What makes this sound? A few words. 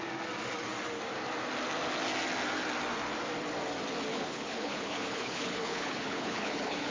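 race car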